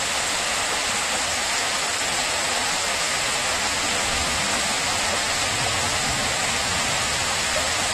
Hard rain and thunder
Thunderstorm with lightnings and heavy rain recorded in my garden at night
rain, lightning, thunder, thunderstorm